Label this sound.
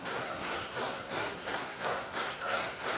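clapping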